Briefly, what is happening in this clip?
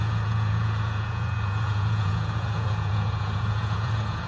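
RK 55 tractor's diesel engine running steadily under load, driving a drum mower through hay: an even, low engine drone.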